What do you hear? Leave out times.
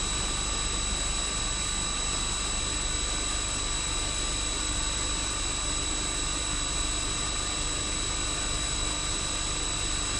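Steady machine whine over a constant hiss, typical of a film projector's motor and fan running while an old home movie is played.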